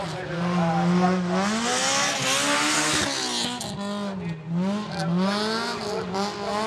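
Honda Civic Type R rally car's four-cylinder engine being driven hard, revving up and easing off again and again as it is thrown round the cones, with some tyre squeal.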